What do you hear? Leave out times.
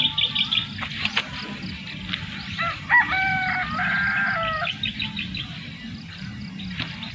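Small birds chirping.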